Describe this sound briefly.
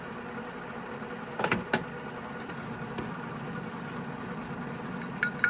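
Colchester Student lathe running with a large metal disc spinning in the chuck.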